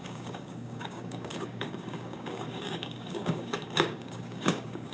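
Hands handling a small cardboard box and opening its flap: soft scuffing and rustling of card with scattered sharp clicks, the two loudest about four seconds in and under a second apart.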